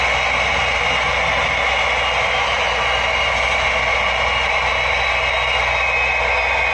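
Steady hiss-like mechanical hum with a faint high whine, thin and lacking any low end, from a model train locomotive on the layout.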